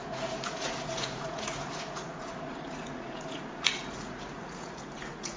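Close-up chewing and wet, squishy mouth sounds from eating juicy fried chicken nuggets, with many small irregular smacks and one sharper click about three and a half seconds in.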